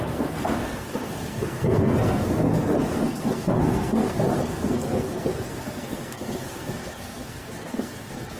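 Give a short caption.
Thunderstorm.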